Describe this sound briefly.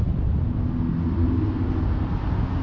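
Car driving with steady road and wind rumble.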